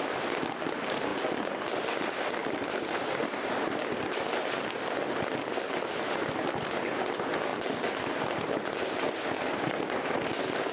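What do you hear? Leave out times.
Many fireworks going off at once, their bangs and pops running together into a dense, continuous crackle with no break.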